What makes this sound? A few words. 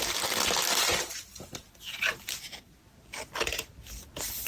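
plastic sleeve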